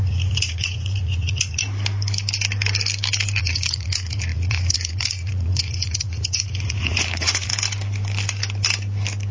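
Irregular small plastic clicks and rattles from a wind-up chattering-teeth toy being handled and wound, over a steady low hum.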